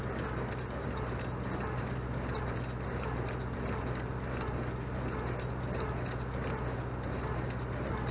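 Renault 656 tractor engine running steadily under load, driving a Renault 100 small square baler through its PTO. The baler's pickup, plunger and packing mechanism clatter and knock in a steady rhythm as it presses second-cut clover hay.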